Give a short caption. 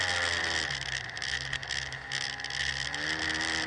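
Jet ski engine revving up and down in repeated surges as the throttle is worked, over a steady rush of water and wind.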